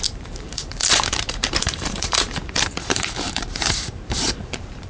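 Pokémon Celebrations booster pack being opened by hand: its foil wrapper crinkling and tearing in a string of short rustles, the sharpest about half a second in, then the cards handled.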